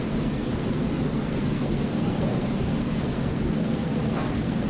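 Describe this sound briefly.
Steady, low background noise with a faint constant hum and a few faint ticks.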